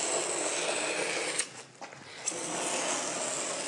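Utility knife drawn along a template edge, cutting through a sheet of rigid PVC foam. It makes two long stretches of steady cutting noise, broken by a short pause a little under two seconds in.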